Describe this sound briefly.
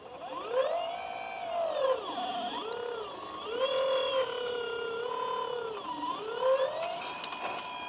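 Electric motors of scratch-built 1/10-scale RC construction models.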